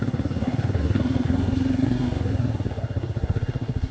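Small off-road vehicle's engine running steadily while riding along a trail, its pitch rising slightly about two seconds in and then easing back.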